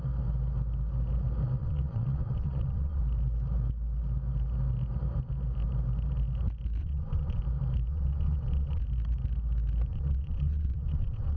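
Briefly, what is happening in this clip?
Wind and road noise on a bicycle-mounted camera moving at racing speed: a steady, loud, low rumble of air buffeting the microphone over the hum of tyres on asphalt.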